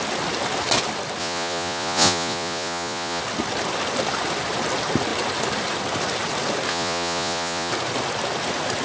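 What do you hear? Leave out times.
Axe splitting firewood logs on a chopping block.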